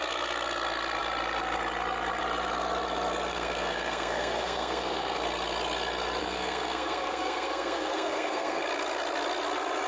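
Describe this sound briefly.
Massey Ferguson tractor's engine running steadily under load, its pitch drifting up and down, with the rattle and clank of its steel track wheels and rear rotary tiller working through wet paddy mud.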